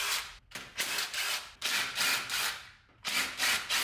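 DeWalt cordless driver spinning off the carburetor hold-down nuts in four runs of about a second each, with short pauses between, as the carburetor is unbolted from the intake.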